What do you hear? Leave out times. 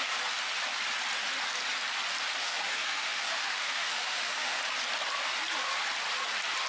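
Steady rain falling, an even unbroken hiss. Beneath it a faint, barely audible voice murmurs: the quietly mixed affirmation layer of a subliminal track.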